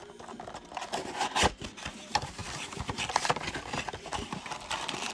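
Cardboard Panini Contenders Football blaster box being handled and opened: irregular rubbing, scraping and crackling of cardboard and paper, with one sharper, louder noise about one and a half seconds in.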